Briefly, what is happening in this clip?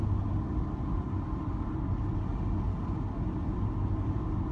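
Steady road noise inside a car cruising at highway speed: a low, even rumble of tyres and engine.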